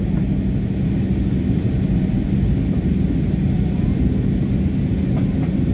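Airliner cabin noise on the landing approach: a steady rumble of jet engines and rushing air with a constant low hum. A sharp click right at the start.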